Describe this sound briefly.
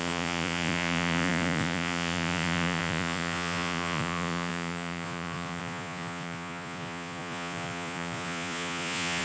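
Steady rain falling on pavement, with cars and motorbikes passing on the wet road.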